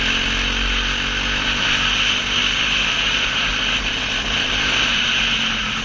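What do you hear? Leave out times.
Racing kart engine at race pace, heard from on board. Its pitch climbs steadily as it pulls down the straights and drops each time the driver lifts off for a corner.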